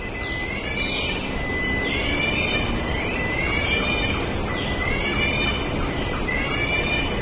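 Tropical forest ambience: an animal call repeated about once a second, each a short rising note with overtones, over a steady high-pitched whine and a dense, even hiss of the forest.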